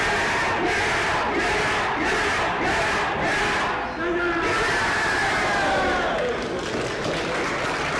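A team of youth baseball players shouting a team chant together in unison from a crouched huddle, very loud, in short rhythmic phrases with brief breaks between them, then a longer held shout in the second half.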